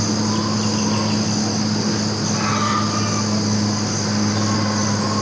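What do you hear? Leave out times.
Early-morning farm ambience dominated by the steady high chirring of crickets, over a low steady hum.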